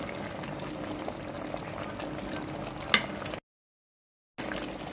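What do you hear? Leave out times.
Coconut-milk rundown simmering and bubbling in a pot.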